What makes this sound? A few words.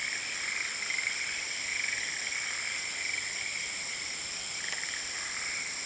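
frog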